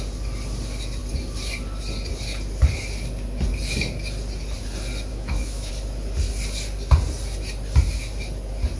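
Wooden rolling pin rolling out shortcrust pastry dough on a floured countertop: faint rubbing and scraping, with a few short knocks.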